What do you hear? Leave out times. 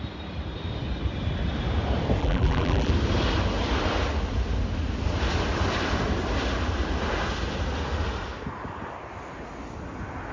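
Jet airliner's engines going past.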